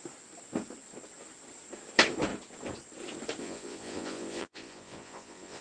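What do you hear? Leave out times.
Irregular light knocks and rattles of dried peanuts being handled on a round tray on a bamboo-slat floor.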